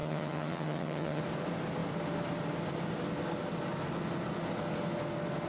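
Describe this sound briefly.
Two-colour roll-fed plastic film printing machine running at speed: a loud, steady mechanical drone with a constant low hum as the film runs over the rollers.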